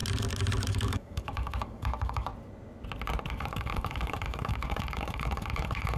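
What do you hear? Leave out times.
Typing on a Ducky One 2 Mini mechanical keyboard with Cherry MX Red linear switches.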